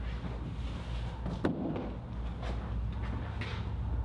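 A single sharp knock about one and a half seconds in, over a steady low background rumble.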